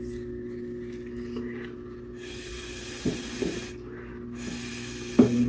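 Air blown through a drinking straw onto wet alcohol ink on an epoxy-coated tumbler, pushing the ink into waves: two long puffs, the first about two and a half seconds in lasting over a second, the second about four and a half seconds in lasting about a second.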